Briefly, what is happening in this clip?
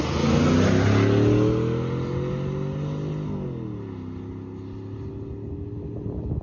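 A Chevrolet S10 pickup and a Jeep Cherokee accelerating hard from a standing start in a drag race.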